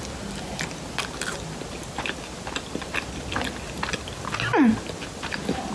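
Soft, close-up chewing of a bite of pizza dipped in yogurt dressing, with small scattered mouth clicks. Near the end a falling hummed "hmm" of approval.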